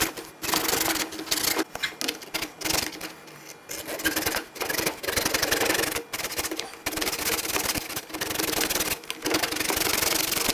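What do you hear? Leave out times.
Hacksaw cutting through the hard plastic case of a Chevy Colorado's EVAP charcoal canister, in repeated back-and-forth strokes.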